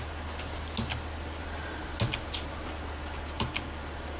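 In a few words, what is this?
key press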